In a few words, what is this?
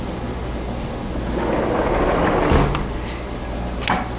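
door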